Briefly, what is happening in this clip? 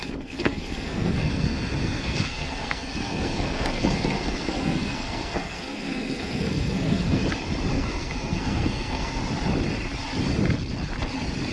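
Yeti SB5 full-suspension mountain bike descending a rough dirt singletrack.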